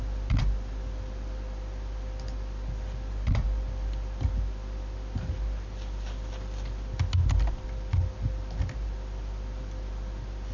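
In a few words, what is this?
computer mouse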